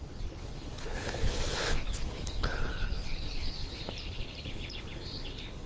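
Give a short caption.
Outdoor ambience: a low, gusty rumble of wind on the microphone, with small birds chirping on and off.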